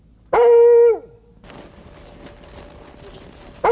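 A husky sled dog giving two short howling calls, each about half a second long on one held pitch that drops away at the end, about three seconds apart.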